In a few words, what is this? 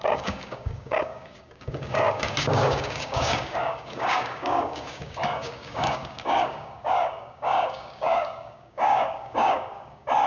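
meerkat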